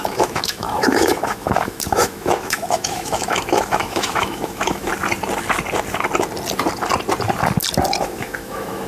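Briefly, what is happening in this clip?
Close-up eating sounds: slurping and chewing spicy Buldak stew noodles with cheese, with wooden chopsticks clicking against the bowl.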